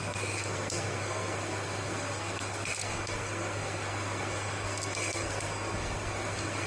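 Short, sharp ticks of a knife tip on the board through parchment paper, in small clusters, as dough is cut into strips along a ruler. A steady low hum runs underneath.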